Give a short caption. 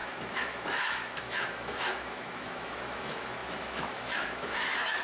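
Irregular scraping and rubbing strokes of a hand tool spreading RedGard liquid waterproofing membrane over fiberglass tape in the corners of a shower niche, a few strokes louder than the rest.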